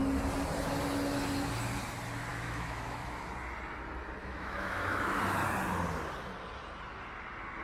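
Street traffic on a wet street: a car passes by, its hiss swelling and fading about four and a half to five and a half seconds in, over a steady low hum.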